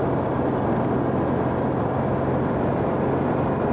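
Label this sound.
motorcycle engine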